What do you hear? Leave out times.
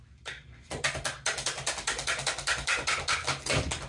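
A deck of tarot cards being shuffled by hand, the cards dropping from one hand to the other in rapid runs of soft clicks.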